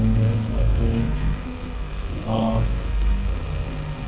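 Steady electrical mains hum on the recording, with two brief, faint voiced sounds, near the start and just past halfway, and a short hiss about one and a half seconds in.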